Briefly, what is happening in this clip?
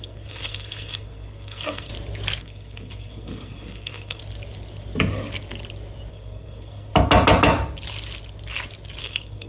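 A utensil scraping and knocking against a nonstick frying pan as pasta, sausage and cabbage are stirred and tossed.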